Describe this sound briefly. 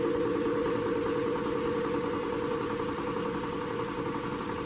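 A low steady hum of several pitches fading slowly to near silence.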